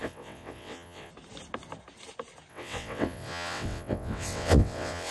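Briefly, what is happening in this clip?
Long wooden rolling pin rolling dough thin on a wooden board, making a run of irregular wooden knocks and taps.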